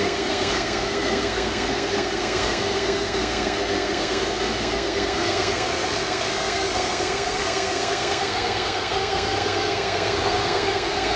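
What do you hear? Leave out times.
Airbus A330-200's twin jet engines running at taxi power.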